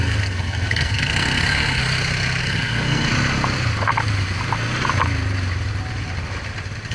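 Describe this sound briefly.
ATV engine running while riding a rough dirt trail, its pitch rising and falling with the throttle. About a dozen sharp knocks and clatters are scattered through.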